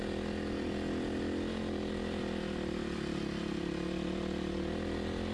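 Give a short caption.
Kawasaki KLX300R's single-cylinder four-stroke engine running steadily under way at riding revs.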